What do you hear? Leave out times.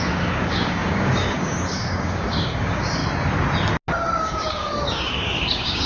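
Garden ambience: small birds chirping again and again over a steady background hiss.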